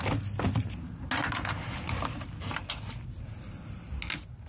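Several sharp metallic clinks and taps of hand tools and small hardware being handled, the loudest a little over a second in with a brief rattle after it.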